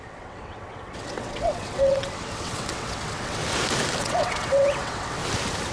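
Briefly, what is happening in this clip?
Common cuckoo calling its two-note 'cu-ckoo'.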